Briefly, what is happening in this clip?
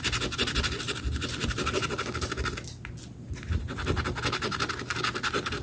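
Coins scraping the latex coating off a paper scratch-off lottery ticket: faint, quick rasping strokes in runs, broken by a few brief pauses.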